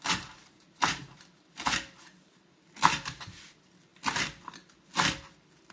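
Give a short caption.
Kitchen knife chopping fresh sage leaves on a wooden cutting board.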